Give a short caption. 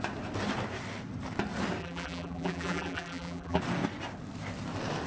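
Crisp breadcrumb crust of deep-fried croquette toast crunching and crackling as a large knife cuts through it, in many sharp crunches over steady background noise.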